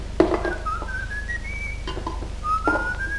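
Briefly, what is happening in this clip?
A man whistling a wandering tune, broken by several short knocks and clinks of metal tankards being picked up and set down on a table.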